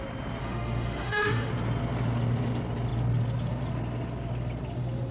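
A motor vehicle's engine running with a steady low hum, and a short horn toot about a second in.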